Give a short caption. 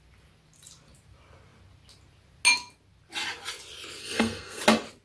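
Metal spoons and chopsticks clinking and scraping against ceramic bowls and a plastic container during a meal of soup and rice, in scattered irregular knocks, with eating sounds between them.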